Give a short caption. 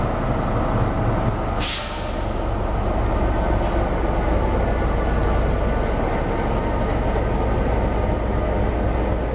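A diesel locomotive's engine runs with a steady low rumble as a passenger train rolls slowly past.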